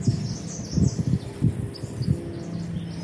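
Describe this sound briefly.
Hands crumbling and rubbing punkwood into powder: an irregular run of soft crackles and scratches, with birds chirping faintly throughout.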